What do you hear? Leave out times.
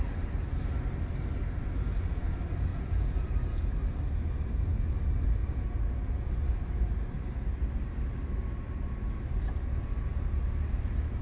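Steady low road and engine rumble from inside a moving car.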